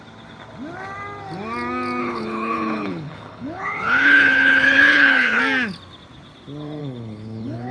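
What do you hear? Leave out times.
Cats in a face-off yowling.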